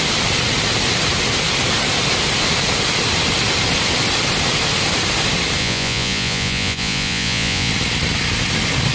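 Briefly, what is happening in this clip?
Band saw mill running steadily while its blade saws through a heavy block of timber: a continuous loud machine hiss and rumble with a thin high steady tone, shifting slightly a couple of times as the cut goes on.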